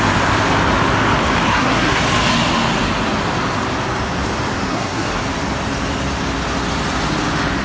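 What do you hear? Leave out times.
Road traffic.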